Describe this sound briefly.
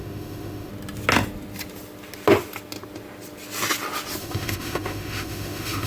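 Handling sounds of plastic robot parts and a small screwdriver: a faint click.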